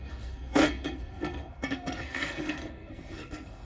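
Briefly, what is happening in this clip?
Brass and copper lidded containers knocked together as they are stacked.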